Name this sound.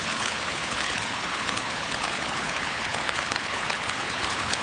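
rain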